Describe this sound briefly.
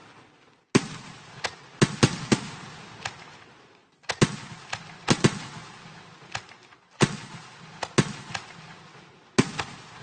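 Simulated fireworks from a computer fireworks program.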